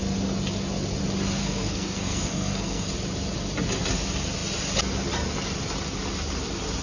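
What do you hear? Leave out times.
Squid and wrapped fish sizzling steadily on a hot grill grate, with a few sharp clicks of metal tongs against the grate as the pieces are turned.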